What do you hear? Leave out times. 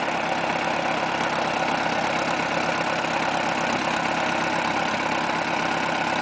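Vintage tractor engine running steadily at a constant speed, driving a circular sawmill through a long flat belt. The saw runs free with no cut heard.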